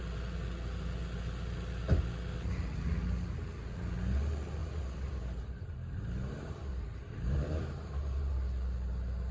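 Maruti Gypsy engine running low as the 4x4 backs away, revving up briefly twice near the end. A single sharp knock, the door shutting, comes about two seconds in.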